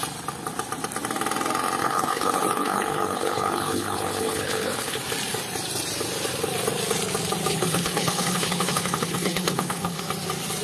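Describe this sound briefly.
Small single-cylinder engine of a TVS moped running as it is ridden away and back, its note rising and falling with the throttle. Its owner says it sounds normal for a TVS.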